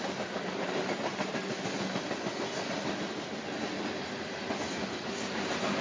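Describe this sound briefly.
BNSF covered hopper cars of a freight train rolling past at steady speed: a continuous rumble and rattle, with the wheels clacking over the rail joints again and again.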